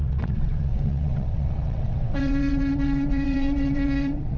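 Semi-truck cab at highway speed: a steady low engine and road rumble, with an air horn blown once, a single steady note held for about two seconds in the middle.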